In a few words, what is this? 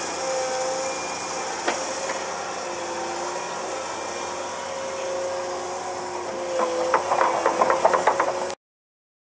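excavator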